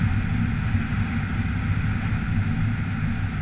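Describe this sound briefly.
Steady drone of a road vehicle driving along a wet road.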